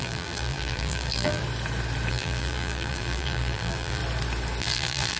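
Neiyyappam batter deep-frying in a pot of hot oil: a steady low sizzle with a few faint pops, turning louder and brighter just under a second before the end.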